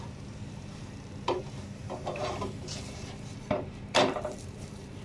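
Plastic slotted spatula knocking and scraping on a nonstick pan as a stuffed paratha is pressed and flipped over, with the loudest clatter about three and a half seconds in as it turns. A steady low hum runs underneath.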